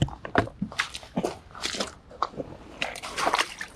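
Hiking boots tramping through wet ground and shallow water: a run of irregular crunching, splashing steps.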